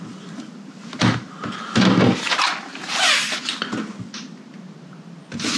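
Plastic body of a Dell G15 laptop being handled on a desk: a click, a knock about half a second in, a short clatter of clicks and knocks around one and a half seconds in, then a brief rubbing slide. More handling noise starts near the end as the laptop is lifted and turned over.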